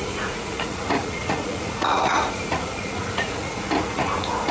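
Wooden spoon stirring a thick curry in a metal pot, with small irregular knocks and scrapes against the pot and one louder burst about two seconds in.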